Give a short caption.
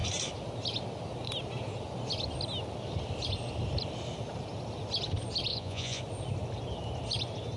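Birds calling and chirping outdoors: many short chirps and quick rising-and-falling whistled notes, scattered irregularly over a steady background rush.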